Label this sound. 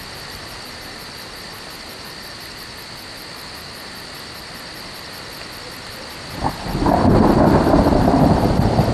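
owl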